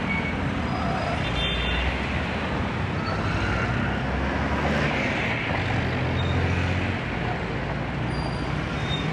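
Street traffic, mostly motorcycles passing on the road, as a steady noise. A low engine drone swells midway and drops away about three-quarters of the way through.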